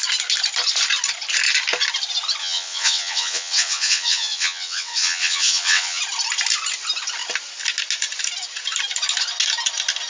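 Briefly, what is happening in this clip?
Screwdriver scraping and clicking in the screws of an IKEA SY sewing machine's plastic housing, with sharp plastic clicks and knocks as the housing is tipped and handled.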